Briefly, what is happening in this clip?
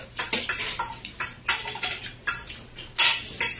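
A fork and plates clinking and clattering at a table while people eat.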